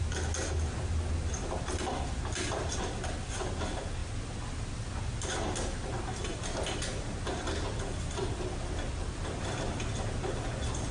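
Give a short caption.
Small metal screws being handled and hand-threaded into the reinforcing plate of a 45RFE transmission valve body: scattered light metallic clicks and ticks at irregular intervals.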